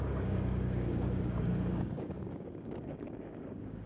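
Off-road vehicle's engine running steadily, heard from inside the cab while driving, with wind on the microphone. About two seconds in the engine note drops away and quietens, then picks up again near the end.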